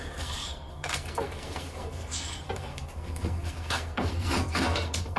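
Handling noise: a series of clicks, knocks and rubbing, coming more often in the second half, over a low steady hum.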